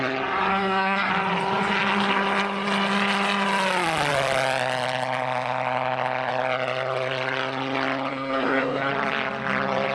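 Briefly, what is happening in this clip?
Pulse jet engine of a radio-controlled delta-wing model running flat out with a loud, steady buzz and a harsh hiss on the launch ramp.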